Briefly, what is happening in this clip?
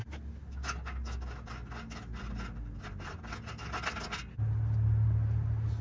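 Hand ratchet working a nut or bolt on the bumper hardware: scattered sharp metal clicks.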